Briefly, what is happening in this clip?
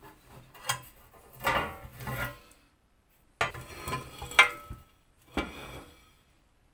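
Hand screwdriver turning screws out of an old metal post box, with scattered clicks, metal clinks and knocks as the screws and parts are handled.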